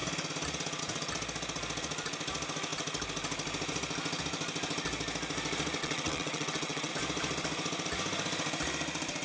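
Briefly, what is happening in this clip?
Yamaha Majesty 125 FI scooter's single-cylinder four-stroke engine running steadily at low speed through a polished aluminium aftermarket muffler, a fast low thumping from the exhaust under a steady rush.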